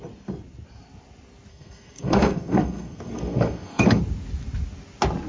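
Heavy steel parts clanking and knocking together as a bearing puller and a differential carrier with its ring gear are handled. There are several separate knocks after a quiet first two seconds, the loudest about four seconds in.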